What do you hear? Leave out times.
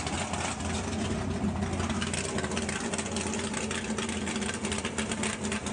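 A/FX drag-race cars' engines idling with a steady rumble.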